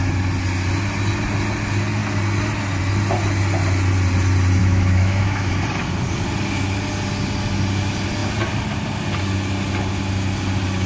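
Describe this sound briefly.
Komatsu PC200-8 excavator's diesel engine running steadily, swelling in loudness a few times as it works under load.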